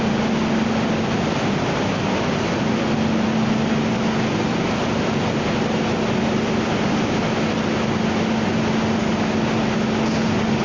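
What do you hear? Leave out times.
Steady machinery drone of a running flour mill: an even, loud rushing noise with a constant low hum underneath.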